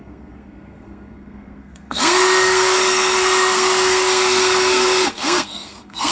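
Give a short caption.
Plastic clicks and handling as the battery and adapter are fitted to a Parkside cordless drill.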